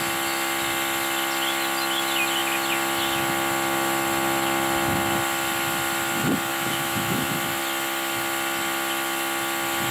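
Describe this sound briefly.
Portable Viking tire inflator's small electric compressor running steadily while pumping up a tire, a constant hum with a high whine.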